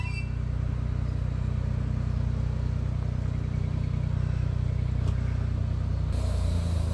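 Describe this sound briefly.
Dv12 diesel locomotive running close by.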